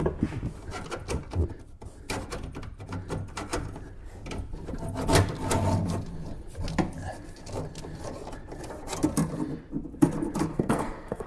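Scattered clicks, scrapes and light knocks as the old brake hard line is worked up and out through the engine bay by hand.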